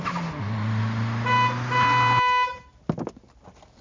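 Smart fortwo city car driving up with a steady engine hum that shifts in pitch about half a second in, then two honks of its horn, a short one and a longer one.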